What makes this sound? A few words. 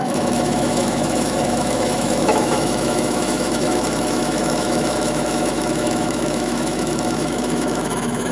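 hand plane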